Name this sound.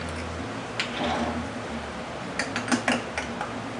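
spoon and jar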